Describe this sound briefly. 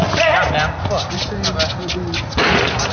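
Outdoor pickup basketball on a hard court.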